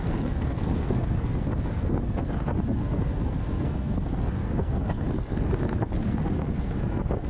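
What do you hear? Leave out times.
Wind buffeting the microphone of a handlebar-mounted action camera on a moving mountain bike: a steady low rush, with a few faint ticks from the bike on the dirt trail.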